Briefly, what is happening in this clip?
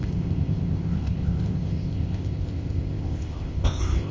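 Cabin noise of a Boeing 737-900 taxiing: a loud, steady low rumble from the engines at idle and the rolling airframe.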